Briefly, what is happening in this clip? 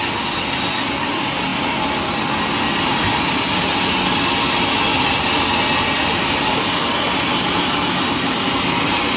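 Vertical band saw of a log-carriage sawmill cutting lengthwise through a teak log, a steady sawing noise of blade through wood over the running machine.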